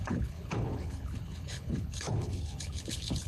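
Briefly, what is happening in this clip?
A heavy kitchen knife chopping through raw duck meat and bone on a chopping board.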